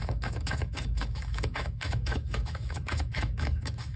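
Tarot cards being shuffled by hand: a run of irregular quick clicks, several a second.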